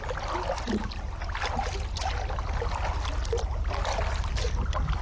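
Canoe paddle strokes through calm water, with the splash and drip of the blade coming in and out of the water in an uneven rhythm.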